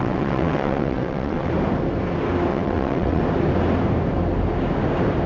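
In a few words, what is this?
jet airliner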